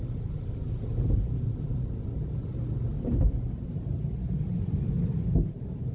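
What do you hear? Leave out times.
Car wash tunnel heard from inside the car's cabin: a steady low rumble of water spray and wash equipment working over the car.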